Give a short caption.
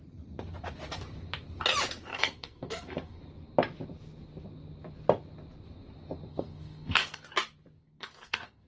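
Irregular metal clanks and clinks as a vintage Cardinal 6B Speed-Vise is taken apart on a concrete floor, its steel parts and the tools knocking against each other.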